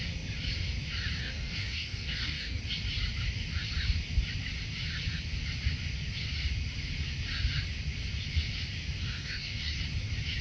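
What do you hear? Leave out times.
Raccoons eating food off the grass, with irregular crunching and crackling close to the camera throughout.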